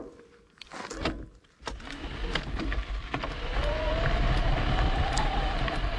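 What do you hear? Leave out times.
E-bike in motion: a steady low rumble of riding.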